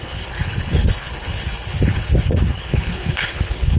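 Sparring with training axes and knives: repeated low footfall thumps on grass, and one sharp clack of the weapons striking about three seconds in. Faint short high tinkling tones sound in the background.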